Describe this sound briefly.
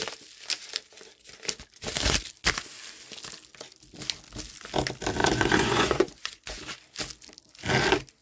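A mail package being torn open by hand: irregular crinkling, rustling and tearing of packaging, in bursts with short pauses.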